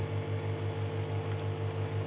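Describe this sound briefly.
Coffeeza capsule coffee machine's pump running while it brews a half cup of espresso: a steady low buzzing hum that pulses regularly.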